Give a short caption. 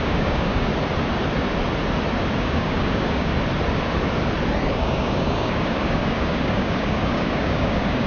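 Steady, even rushing of a mountain waterfall heard from a distance.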